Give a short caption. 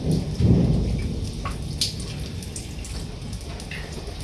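Thunder rolling over steady rain.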